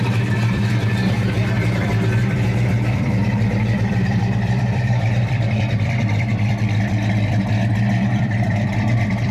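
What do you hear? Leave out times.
1969 Dodge Charger R/T's 440 big-block V8 idling steadily.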